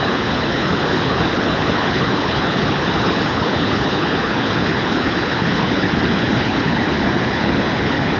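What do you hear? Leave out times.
A mountain river in spate after rain, its muddy white water rushing steadily over rocks.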